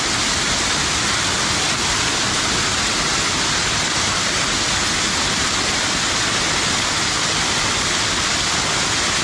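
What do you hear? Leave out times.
Waterfall pouring down onto rocks: a steady, loud rush of falling water.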